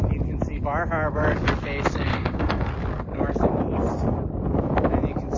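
Strong wind buffeting the microphone: a steady low rumble with irregular gusty thumps.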